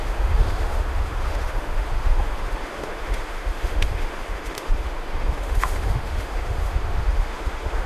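River water rushing through a rapid, with a strong low rumble underneath.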